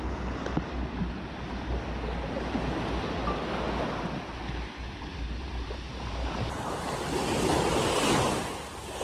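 Small sea waves washing up on a sandy beach, with wind rumbling on the microphone; the wash swells loudest about seven and a half seconds in.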